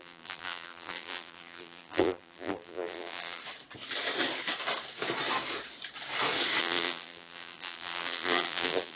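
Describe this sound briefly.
Black plastic wrapping crinkling and rustling in irregular bursts as it is handled, pulled and torn.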